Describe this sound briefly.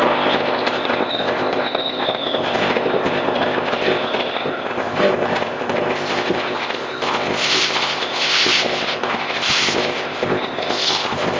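Rockets and firecrackers banging and crackling continuously, many going off at once.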